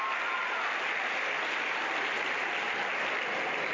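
Audience applauding steadily, with one held whoop in the first half second.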